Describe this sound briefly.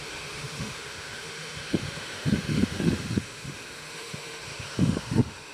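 Quadcopter's electric motors and propellers whining steadily in hover, the pitch of several high tones shifting slightly as it holds position.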